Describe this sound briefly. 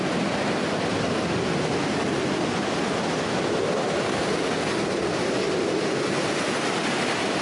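Pacific surf.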